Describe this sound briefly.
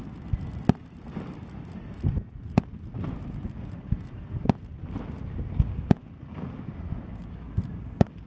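A fireworks display: aerial shells bursting in sharp bangs at irregular intervals, over a low rumble.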